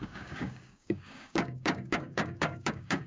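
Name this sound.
mallet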